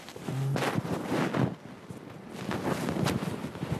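Scattered rustles and clicks of people moving about on upholstered couches, with a short low hum about half a second in.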